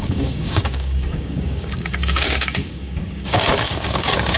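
Wire whisk clicking and rattling against the side of a mixing bowl as pancake batter is stirred, in irregular spurts that stop for a couple of seconds in the middle.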